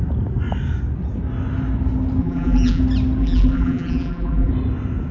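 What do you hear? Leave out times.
A crow cawing.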